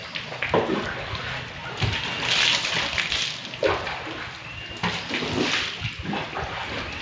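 Water sloshing and splashing in several short bursts, as a bucket is dipped and emptied at a basin.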